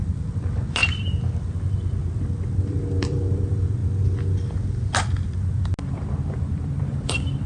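Infield ground-ball practice. A baseball is struck off a metal bat with a short ringing ping about half a second in, and again near the end. Between them comes the loudest sound, a sharp crack of the throw smacking into the first baseman's glove, over a steady low background rumble.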